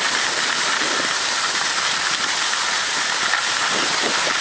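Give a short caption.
Steady rushing hiss of skis sliding and scraping over the snow, mixed with wind on the microphone.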